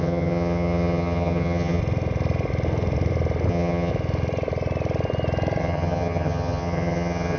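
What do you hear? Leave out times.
Fishing boat's engine running steadily while the boat is under way, a constant low hum with no change in speed.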